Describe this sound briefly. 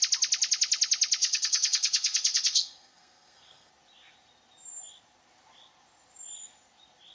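Common nightingale singing in separate phrases: a burst of rapid repeated notes.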